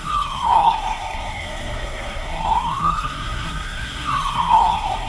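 Fire truck's siren wailing, gliding slowly up and down in a cycle of about four seconds, heard from inside the cab over a low engine and road rumble.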